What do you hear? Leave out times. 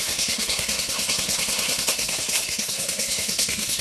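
Old Petter stationary diesel engine running steadily, with a fast, even beat of firing strokes.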